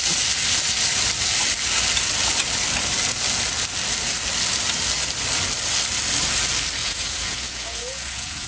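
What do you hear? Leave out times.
Skewered squid and sausage sizzling steadily on a hot flat-top griddle, a dense, loud hiss, with a few light clicks as the skewers are handled.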